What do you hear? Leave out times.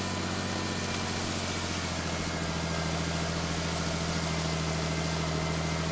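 Shelled corn hissing as it pours from a John Deere combine's unloading auger into a grain wagon, over the combine's engine.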